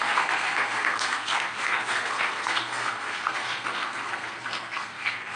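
Audience in a council chamber applauding, the clapping slowly dying away toward the end.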